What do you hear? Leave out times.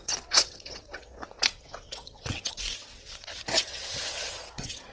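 Close-up eating sounds: chewing and biting on mutton and rice, with many sharp wet clicks and smacks, and a hand mixing rice and gravy on a metal platter.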